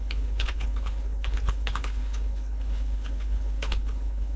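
Computer keyboard being typed on: faint, irregularly spaced key clicks, a dozen or so, over a steady low hum.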